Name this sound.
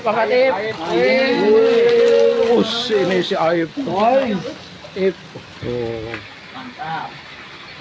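voices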